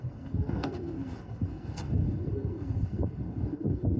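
A bird calling in two low, rising-and-falling notes, with a few sharp clicks or knocks in between.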